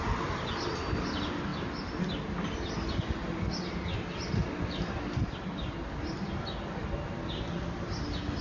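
Steady low rumble of street traffic, with short high bird chirps repeating over it.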